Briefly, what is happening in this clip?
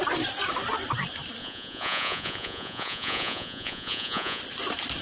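Chickens clucking faintly.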